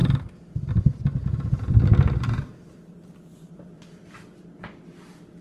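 Mahlkönig K30 Vario espresso grinder's motor switched on from its front buttons, running in a short burst and then for about two seconds before stopping.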